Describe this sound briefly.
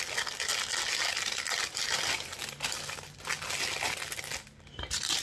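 Small plastic bags of diamond-painting drills crinkling and rustling as they are handled and pushed into a larger plastic bag.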